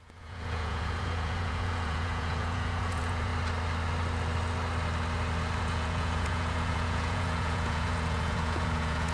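Massey Ferguson tractor's diesel engine running steadily under load while pulling a disc harrow through stubble, fading in over the first second.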